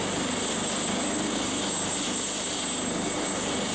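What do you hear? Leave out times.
AgustaWestland AW139 helicopter running on the ground with its main rotor turning, its twin turboshaft engines giving a steady high whine over the rotor noise.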